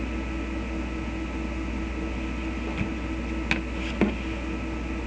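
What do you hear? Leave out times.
Steady hum and hiss of room noise.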